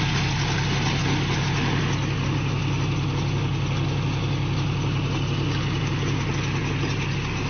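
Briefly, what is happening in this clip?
John Deere 5039D tractor's three-cylinder diesel engine running steadily while it drives a baler through rice straw.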